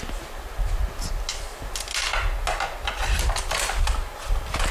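Irregular clicks, scrapes and light knocks of a Phillips screwdriver driving screws into the plastic case of a water booster pump as it is handled and reassembled.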